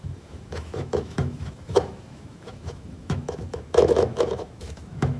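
Fingernails scratching and tapping irregularly on a carved wooden furniture frame, soft scratches with a few sharper ticks among them.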